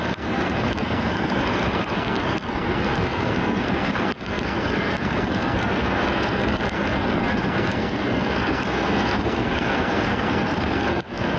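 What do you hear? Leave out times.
Steady tyre and road hiss of a car driving on a wet road, with a faint low engine hum underneath. The noise briefly dips several times.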